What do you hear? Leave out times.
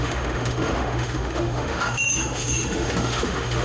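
Sugar syrup being stirred in a plastic pitcher with a long metal utensil, dissolving one part sugar in one part water: a steady swishing of liquid.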